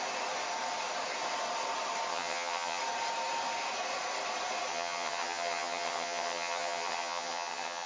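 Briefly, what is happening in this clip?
Unix UN-A3056 Super D+ hair dryer blowing, a rush of air with a motor whine, starting on the low setting with its nozzle removed.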